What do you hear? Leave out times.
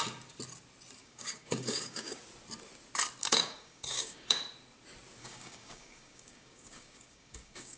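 Hard plastic sand-castle moulds clattering as they are handled, knocked against each other and set down on a tabletop: irregular clicks and knocks, some with a short light ring.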